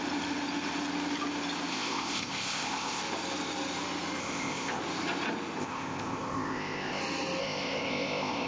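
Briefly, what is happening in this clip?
Komatsu PC200 hydraulic excavator's diesel engine running steadily under load, with its hydraulics working the boom and bucket as it digs through rubbish.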